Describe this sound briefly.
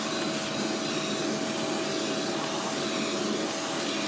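Shop vacuum switching on suddenly and running steadily, with a steady motor whine. Its hose is sucking dry grass and nest debris from a rodent nest out of the engine bay, with occasional short crackles as debris goes up the hose.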